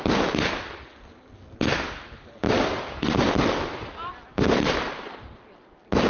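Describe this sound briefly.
Fireworks display.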